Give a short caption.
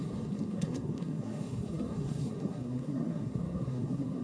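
Interior running noise of an ICE high-speed train at speed: a steady low rumble with a constant hum. A few short hissing flares break through.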